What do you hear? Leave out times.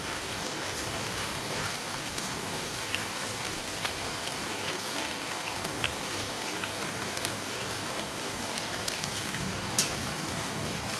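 Steady light rain pattering, with many small sharp drop ticks scattered throughout.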